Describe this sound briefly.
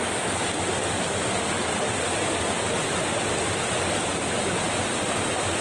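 Shallow rocky stream rushing and splashing over stones close by, a steady loud rush of water.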